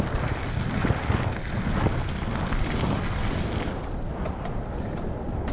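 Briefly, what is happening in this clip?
Wind buffeting the microphone of a camera on a mountain bike rolling fast down a gravel trail, with the tyres rumbling over the gravel.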